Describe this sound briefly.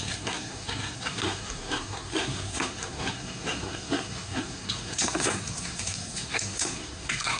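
Close-miked eating sounds: chewing and biting of soy-marinated shrimp, with frequent sharp clicks and crackles as the shells are peeled and bitten.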